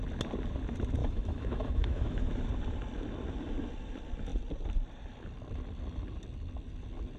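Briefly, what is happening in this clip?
Steady rush of wind and rolling trail noise on a rider-carried camera during a trail ride, with scattered small clicks and knocks.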